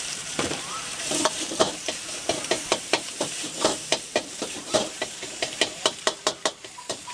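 Metal ladle clanking and scraping against a steel wok in quick strokes, about three or four a second, as greens are stir-fried. Oil sizzles steadily underneath.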